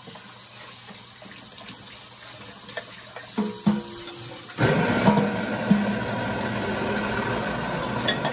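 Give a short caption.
Kitchen tap running into a sink.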